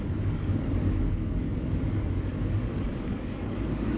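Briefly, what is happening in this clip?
A car driving steadily on an asphalt road, heard from inside the cabin: a low, even rumble of engine and tyre noise.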